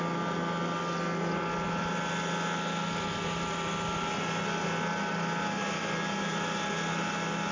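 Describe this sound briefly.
Snowmobile engine running steadily at speed, heard from on the moving machine.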